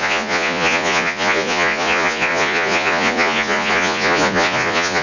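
Audience applauding: steady, dense clapping that begins to thin out near the end.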